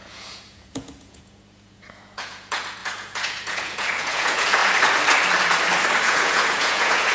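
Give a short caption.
Audience applauding.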